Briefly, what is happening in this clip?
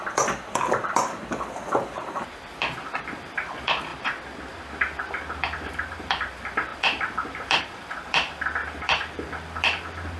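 Kitchen handling sounds: light clinks of a spoon and ceramic jar against a stainless steel mixing bowl.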